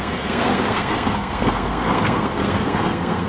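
Volkswagen Tiguan's engine running steadily under load as the SUV slides sideways through a drift on snow, with the hiss of its tyres churning and spraying snow.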